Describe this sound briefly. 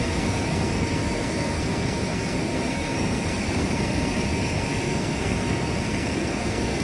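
Aircraft engines and propellers droning steadily, heard aboard the aircraft carrying the camera, with a constant high tone running through the noise.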